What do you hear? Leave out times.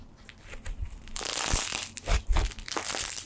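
Snow fizz slime, a PVA-glue slime mixed with plastic snow, pressed, squeezed and kneaded by hand, giving irregular bursts of crackling, fizzing pops.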